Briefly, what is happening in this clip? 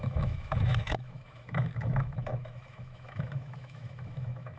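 Water rushing and slapping against the hull of a Thistle sailing dinghy under sail.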